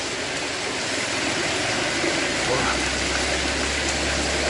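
Heavy rain falling, a steady even hiss, with a low steady hum coming in about three seconds in.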